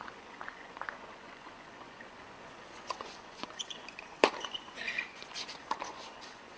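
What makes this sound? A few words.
tennis ball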